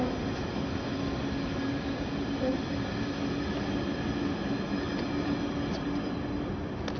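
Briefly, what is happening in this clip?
The tail of a freight train, a rake of MLA box wagons, runs through the station, with wheels running on the rails. The sound fades slowly as the last wagons go by, with a steady tone held underneath.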